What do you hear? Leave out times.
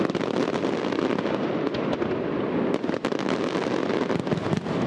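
Fireworks display by Di Matteo in a dense, unbroken barrage: many overlapping bangs and crackling bursts with no pause between them.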